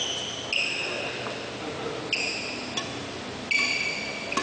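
Badminton rally: about five sudden, high-pitched pings, each ringing briefly, spaced roughly one to one and a half seconds apart as the shuttlecock is hit back and forth.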